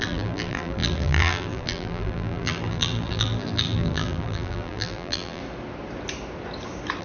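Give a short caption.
Close-miked eating of sauce-coated clam meat: wet chewing and slurping with many short, sharp clicks and smacks.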